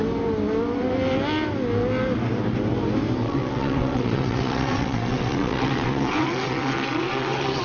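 Off-road race buggy engines running hard, their pitch rising and falling as they rev through the corners, over a steady low hum.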